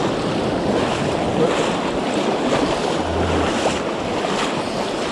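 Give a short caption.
Sea surf washing in over a rocky shore, swelling and easing wave by wave, with gusts of wind buffeting the microphone.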